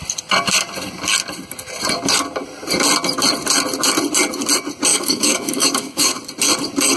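Hand tool loosening a hose clamp on a car's exhaust: rapid ratcheting clicks with metal rasping. They start sparse and come thick and fast from about halfway through.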